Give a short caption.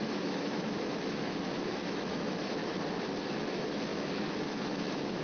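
Steady rushing roar of airfield background noise with a faint engine hum under it, unchanging throughout.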